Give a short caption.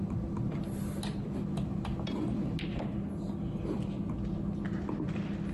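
Scattered light clicks and taps at irregular intervals.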